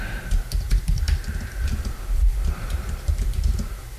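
Typing on a computer keyboard: a run of irregular, fairly quiet key clicks as a command is typed.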